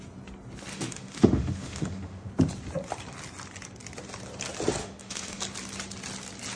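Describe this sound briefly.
Plastic bag crinkling and rustling in irregular handfuls as it is pulled off a robot vacuum.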